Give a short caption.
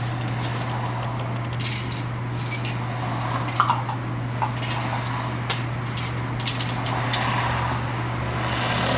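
Aerosol spray can hissing in repeated short bursts as it is sprayed over a plastic car headlight lens, with a steady low hum underneath.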